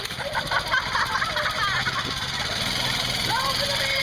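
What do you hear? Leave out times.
A small mini-bike engine running steadily at a low idle under children's voices and shouts.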